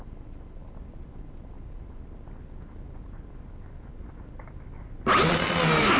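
A low steady rumble, then about five seconds in the drone's propeller motors start up suddenly and loudly, a whine that shifts up and down in pitch.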